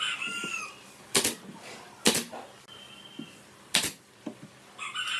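Pneumatic brad nailer firing three sharp shots, driving nails into a wooden crossbar of a rocking chair. A rooster crows at the start and again near the end.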